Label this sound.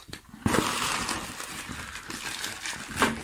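plastic bag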